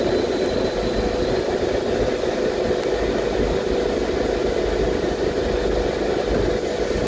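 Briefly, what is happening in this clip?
A car driving slowly in town traffic: steady engine hum and road rumble.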